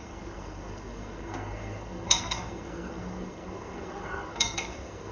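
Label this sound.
spoon and bowl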